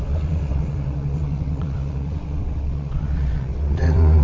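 Low, steady rumble of a car's engine and tyres heard from inside the cabin as it creeps along in slow traffic.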